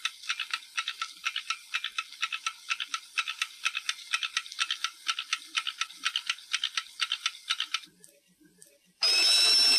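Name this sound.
alarm clock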